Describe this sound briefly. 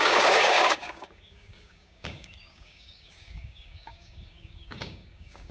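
Scattered clicks and knocks as plastic pipe fittings and a tin of solvent cement are handled and pushed together.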